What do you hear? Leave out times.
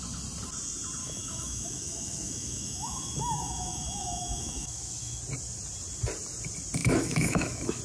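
Steady high chirring of insects, with a bird giving short falling calls several times.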